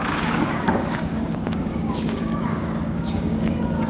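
Birds chirping a few short, falling notes over a steady low hum, with a brief burst of noise and a click in the first second.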